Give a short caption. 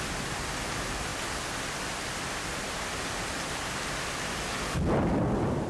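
Thunderstorm: heavy rain hissing steadily.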